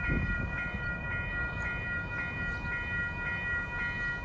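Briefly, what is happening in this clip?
Trains rolling: a freight train gives a steady low rumble with several steady high whining tones over it, while a light rail vehicle approaches on the next track.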